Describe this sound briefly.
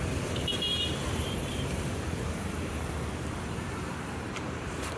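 Road traffic: cars and motorcycles running and passing on a city street, with a steady low engine hum.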